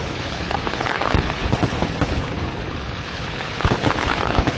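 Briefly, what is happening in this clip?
Fireworks display.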